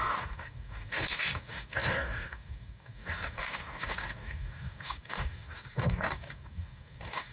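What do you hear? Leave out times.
Paper pages of a chunky handmade junk journal being turned and handled: faint, irregular rustling and flicking of paper, with a few sharper page flicks.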